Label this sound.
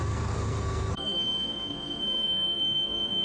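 door warning beeper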